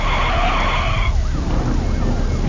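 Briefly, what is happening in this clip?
Rain falling steadily with a police siren wailing in a fast, repeated rise and fall, joined by thunder.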